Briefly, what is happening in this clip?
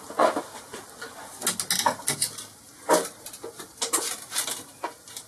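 T-link drive belt being pushed by hand down through a Boxford lathe headstock, its links clicking and clattering against the metal casting in irregular short bursts.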